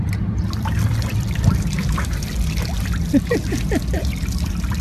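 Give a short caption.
Water spraying from a hand-held shower nozzle onto a dog's coat and splattering on wet pavement, a steady trickling splash with a couple of brief sharp taps.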